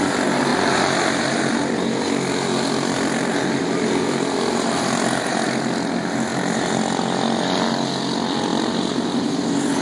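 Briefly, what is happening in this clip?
A pack of dirt-oval racing go-karts with small single-cylinder engines buzzing continuously around the track.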